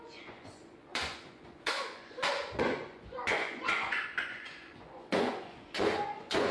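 A small toy basketball bouncing and knocking around a room: about a dozen sharp knocks and thuds at uneven intervals.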